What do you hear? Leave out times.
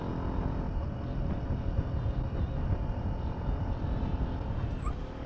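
Motorcycle riding along a street, heard from a helmet-mounted camera: steady wind rush over the mic with the engine running underneath.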